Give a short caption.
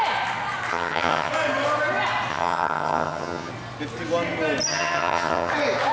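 Basketball gym ambience: indistinct voices of players, coaches and spectators echo in a large school gymnasium, with a few sharp knocks from the court.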